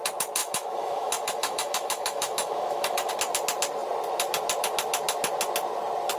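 Hand hammer striking hot mild steel on an anvil: quick runs of sharp, ringing blows, with short pauses about a second in and again before the end. A forge burner runs steadily underneath.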